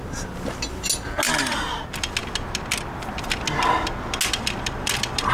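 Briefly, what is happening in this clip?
Metal tools clanking: a lug wrench and car jack banged and knocked about, an irregular string of sharp clanks and clinks, a few ringing briefly.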